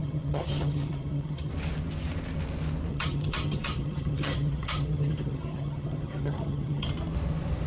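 Kitchenware clattering in a doughnut shop: five sharp knocks and clinks, bunched between about three and five seconds in, over a steady low hum.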